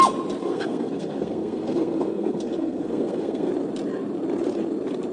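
A steam whistle sounding with a loud hiss of steam, its pitch dipping just before it stops less than half a second in; then a steady low rumble that fades toward the end.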